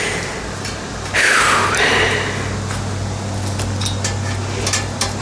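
A short breathy whoosh, falling in pitch, about one and a half seconds in, then a few faint clicks and taps from hands working the fittings of a homemade rocket-engine test stand, over a steady low hum.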